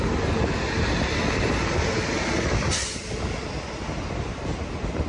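An express train passing close by on the next track: a WAP7 electric locomotive goes by, then its coaches, with wheels clattering over the rail joints and a steady rumble. A brief rush of hissing noise comes about three seconds in.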